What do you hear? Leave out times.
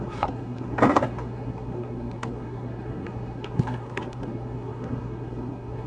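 Scattered sharp clicks and light knocks from handling small parts of a homemade laser, over a steady low electrical hum.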